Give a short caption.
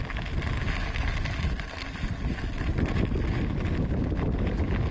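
Steady wind buffeting the microphone of a rider on the move, a dense low rumble with no clear engine note.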